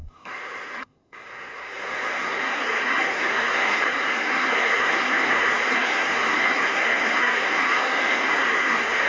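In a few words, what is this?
static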